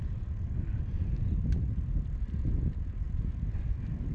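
Wind buffeting the microphone of a camera carried on a moving e-bike: a steady low rumble, with one faint click about one and a half seconds in.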